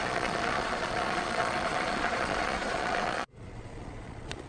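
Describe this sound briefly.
Stainless-steel pot of water at a rolling boil with noodles cooking in it, bubbling with a steady hissing churn.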